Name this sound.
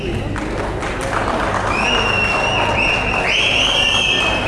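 crowd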